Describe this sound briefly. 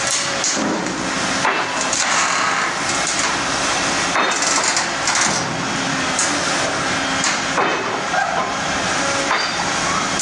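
Volvo EC 950F demolition excavator running under load while its MBI SH 1100R Eagle III scrap shear cuts and crushes scrap, with frequent sharp cracks, crunches and metallic knocks over the steady engine and hydraulic noise.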